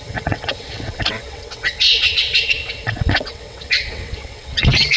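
A macaque squealing in short high-pitched bursts, about two seconds in, again near four seconds and loudest near the end, with a few dull thumps and knocks in between.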